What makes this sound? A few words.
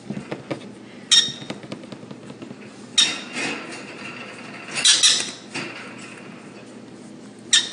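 conure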